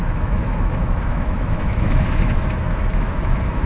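Steady low rumble of a car driving along a paved road, heard from inside the cabin: engine and tyre noise with a few faint light ticks.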